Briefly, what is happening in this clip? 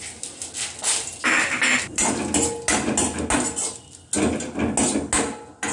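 Metal spatula stirring in a kadai, clinking and scraping against the pan in irregular knocks, as mustard seeds and dried red chillies fry in mustard oil for a tempering.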